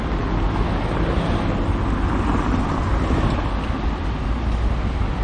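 Outdoor street ambience: a steady low rumble of wind on the microphone, with faint traffic beneath.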